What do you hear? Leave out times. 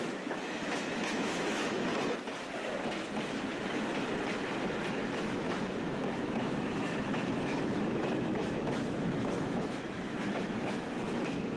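Long freight train passing close by.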